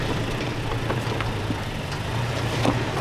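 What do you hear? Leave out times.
Toyota Tacoma pickup's engine running steadily at low revs as the truck crawls slowly past over rock, with scattered short clicks and crunches from the tyres on rock and gravel.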